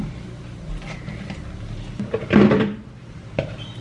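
Hands kneading and shaping soft bread dough on a granite countertop, quiet handling noises with one louder thump about two and a half seconds in and a sharp click near the end.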